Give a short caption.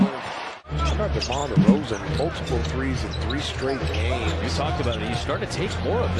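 Basketball broadcast game sound: a ball being dribbled on the court over a steady arena crowd hum, with commentators talking faintly.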